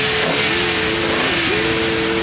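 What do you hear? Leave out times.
Huina 1594 RC excavator's electric motors whining in repeated stop-start strokes as the boom, arm and bucket move, the whine stepping between a higher and a lower pitch.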